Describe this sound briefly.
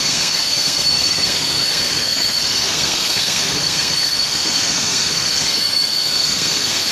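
Hypertherm HyPerformance plasma torch on a CNC cutting table cutting through metal plate: a loud, steady hiss with a constant high-pitched whine running through it.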